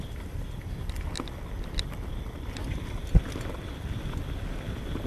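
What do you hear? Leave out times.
Orbea Alma hardtail mountain bike ridden over a bumpy dirt and grass trail: a steady rumble of tyres and wind on the microphone.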